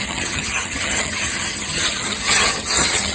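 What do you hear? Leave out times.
Plastic-gloved hands squishing and rubbing wet jerk marinade over a halved chicken in a cast-iron skillet, a soft wet crackle with the glove plastic crinkling.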